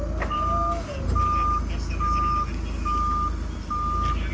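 Forklift backup alarm beeping in an even series, a little more than one beep a second, as the propane-powered Yale forklift reverses. Its engine runs steadily underneath.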